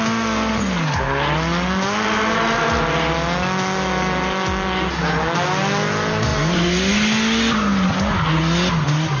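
Drift car engines revving hard near the top of the rev range, the note dropping and snapping back up several times as the drivers lift and clutch-kick, with tyres squealing through the slides.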